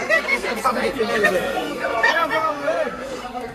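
Several voices talking over one another: loud, overlapping chatter from a group of people.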